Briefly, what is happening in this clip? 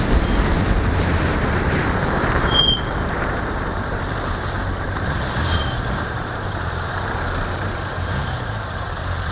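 A car driving in town: road and wind noise easing as it slows down.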